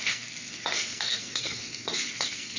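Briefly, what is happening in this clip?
Rice and bean sprouts sizzling in a hand-hammered wok while a metal spatula scrapes and tosses them against the pan in quick, uneven strokes.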